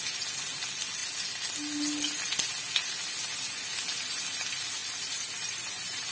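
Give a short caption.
Chopped onion sizzling in hot oil with cumin seeds in a kadhai, a steady hiss.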